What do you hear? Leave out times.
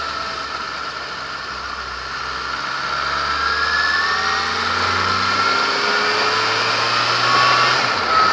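Yamaha XJ6S's inline-four engine under way, heard with heavy wind and road noise.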